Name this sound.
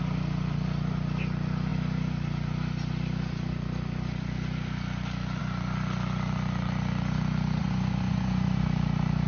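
cultivator engine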